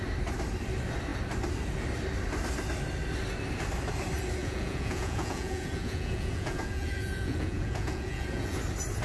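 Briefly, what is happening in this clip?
Double-stack intermodal container train rolling past: loud steady rumble of steel wheels on rail, with a rapid clatter of clicks as wheels cross rail joints and a faint wheel squeal at times.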